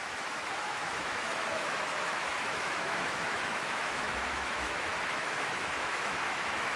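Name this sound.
audience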